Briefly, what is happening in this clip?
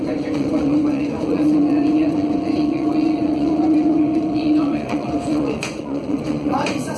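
Cabin of an Alstom Aptis battery-electric bus under way, its two rear-wheel hub traction motors giving a steady electric whine over road noise and cabin rattle.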